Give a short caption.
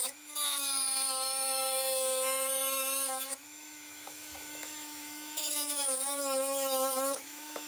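Dremel rotary tool on a flexible shaft, its small cutting disc trimming thin black plastic.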